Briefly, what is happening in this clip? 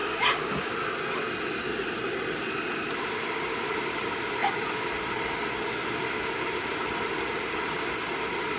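Hair dryer blowing steadily.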